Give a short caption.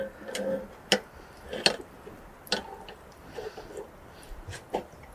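Steel shashlik skewers clinking and knocking against a folding grill made of 3 mm steel as they are laid across it, one after another.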